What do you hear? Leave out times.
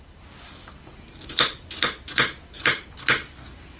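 Kitchen knife chopping on a bamboo cutting board, dicing apple.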